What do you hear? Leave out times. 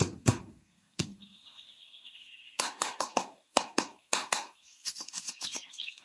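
Plastic wrappers of Toybox ball lollipops crinkling and crackling as hands squeeze, rub and peel them, with rapid squeaky chirping from the rubbed plastic.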